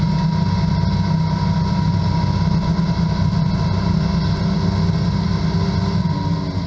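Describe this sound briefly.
Corvette GT2 race car's V8 heard from inside the cockpit, running steady and loud at full throttle at about 147 mph.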